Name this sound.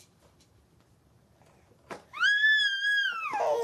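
baby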